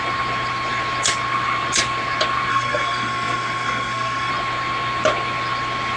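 Steady hiss with a thin high whine, broken by four sharp clicks and taps, the loudest about half a second in, one and a half seconds in and near the end, as a plastic soda bottle is handled and drunk from.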